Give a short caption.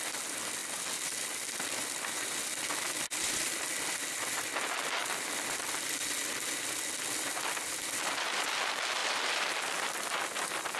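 Bicycle tyres rolling over a loose gravel road, a continuous crunching crackle.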